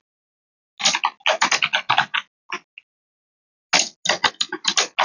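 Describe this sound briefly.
Typing on a computer keyboard.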